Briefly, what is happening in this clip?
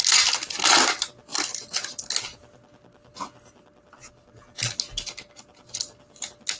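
Foil trading-card pack wrappers torn open and crinkled by hand, in about five bursts of ripping and crackling with short pauses between.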